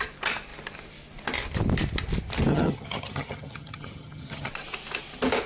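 Hand-handling noise as a purple-wired plug is worked loose from a dishwasher control-board socket. Small plastic clicks and taps are scattered through, with a louder low rustle between about one and a half and three seconds in.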